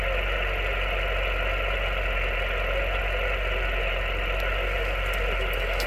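Steady static hiss from an Alinco DX-70 HF transceiver's speaker, tuned to upper sideband on the 10-metre band, the hiss held within the voice range with nothing above it. A steady low rumble runs underneath.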